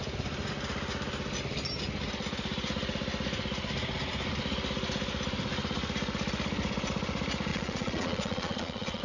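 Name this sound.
tractor engine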